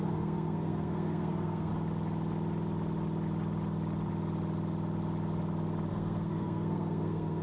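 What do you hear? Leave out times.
Tow boat's engine running steadily at speed.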